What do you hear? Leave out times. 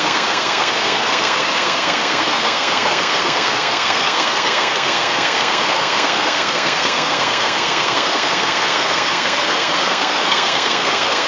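Small waterfall: water pouring down rock in two falls, a steady, even rushing sound with no change.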